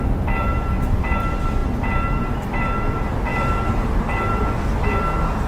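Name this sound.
crossing bell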